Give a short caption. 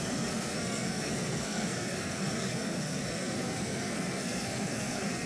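Jet engine running steadily: a constant loud rush with high-pitched whine tones.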